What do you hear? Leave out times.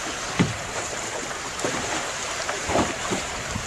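Choppy waves slapping and splashing against the hull of a small boat, with irregular knocks, over steady wind rushing on the microphone.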